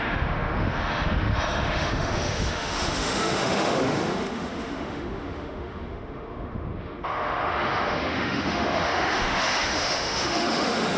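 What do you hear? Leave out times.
Military fighter jets on landing approach flying low overhead.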